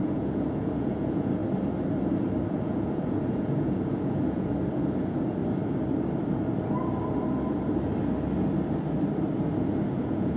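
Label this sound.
fire siren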